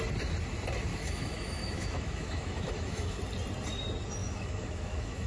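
Passenger train coaches rolling past close by: a steady low rumble of wheels on rail, with sharp clicks as the wheels cross rail joints. The loudest clicks come just after the start and about half a second in, with fainter ones after.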